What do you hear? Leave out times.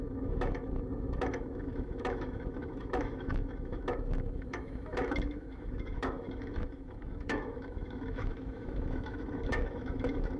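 Bicycle ride heard through an action camera's sealed waterproof case mounted on the bike: a steady muffled rumble with frequent irregular sharp clacks and knocks as bumps and rattles carry through the bike frame into the case.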